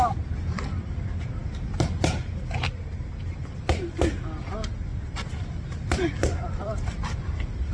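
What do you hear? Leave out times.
Boxing gloves striking focus mitts.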